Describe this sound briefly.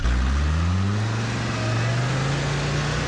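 Land Rover Defender's engine labouring on a steep, muddy climb: running steadily.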